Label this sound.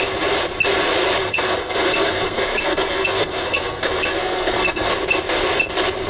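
phone app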